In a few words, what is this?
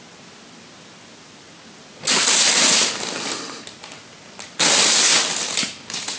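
paper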